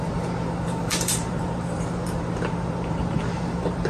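A low, steady hum, with two brief faint clicks about a second in.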